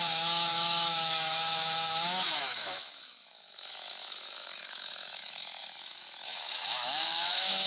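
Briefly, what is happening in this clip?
Stihl two-stroke chainsaw running at idle and revving repeatedly to full throttle as it cuts into a felled trunk and its branches.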